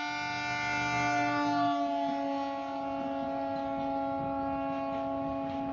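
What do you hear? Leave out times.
Electric locomotive's horn held in one long blast as the train passes.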